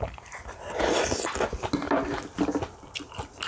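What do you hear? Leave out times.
Close-miked chewing and crunching of radish-kimchi fried rice, with wet mouth sounds and irregular louder bites.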